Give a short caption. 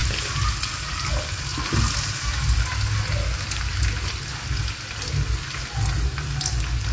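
Chicken pieces sizzling in shallow hot oil in a nonstick wok, a steady hiss with scattered crackles and pops. The sizzle starts suddenly as the first piece is laid in the oil.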